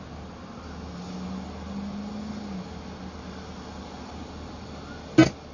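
Road traffic noise on a multi-lane street, with a low steady tone for about two seconds starting about half a second in. A single sharp knock about five seconds in.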